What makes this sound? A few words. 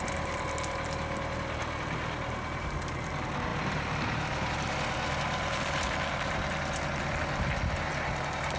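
truck engine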